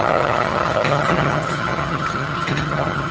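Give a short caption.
Melted butter sizzling and bubbling steadily in a stainless steel pot as it simmers down into ghee, with its water cooking off.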